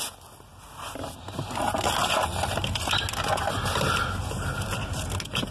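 Cutters working at a car's under-dash wiring harness: rustling, crackling and small clicks of the harness covering being cut and pulled at. It picks up about one and a half seconds in.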